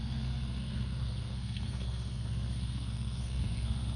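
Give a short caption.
A steady low motor hum, holding unchanged throughout.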